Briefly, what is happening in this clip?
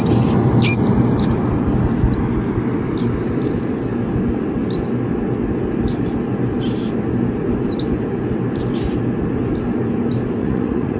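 Baby killdeer chicks peeping.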